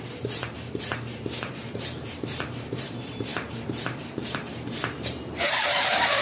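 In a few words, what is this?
balloon pump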